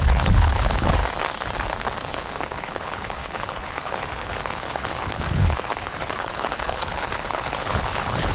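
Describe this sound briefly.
Rain pattering on the fabric of a small tent, heard from inside.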